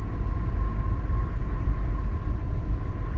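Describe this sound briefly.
Car driving at highway speed, heard from inside the cabin: a steady low road-and-engine rumble with a faint steady tone above it.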